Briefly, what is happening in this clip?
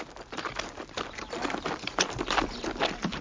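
Hooves and footsteps on a stony dirt track: an irregular patter of clicks and crunches from saddled animals and people walking.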